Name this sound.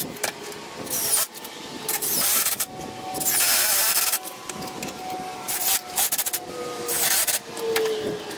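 cordless drill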